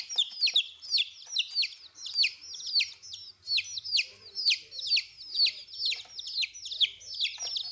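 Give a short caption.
Domestic chicks peeping steadily.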